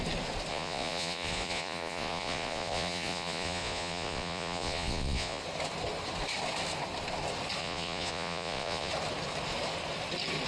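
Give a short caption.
Strong, gusting storm wind blowing across the microphone.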